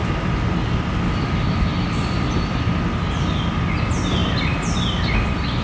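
Outdoor background noise: a steady low rumble with a thin steady whine. Starting about two seconds in, a bird gives a run of quick downward-sliding chirps.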